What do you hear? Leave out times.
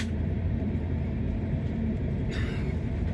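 Steady low rumble inside an airliner's cabin as it taxis after landing, with a few brief clicks.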